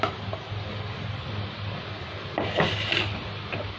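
A spoon knocking and scraping against a plastic food processor bowl: a few sharp clicks, the loudest near three seconds in, with a short scrape just after, over a low steady hum.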